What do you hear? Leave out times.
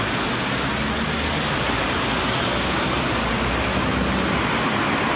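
Street ambience: a steady wash of road traffic noise, with low rumble from passing vehicles.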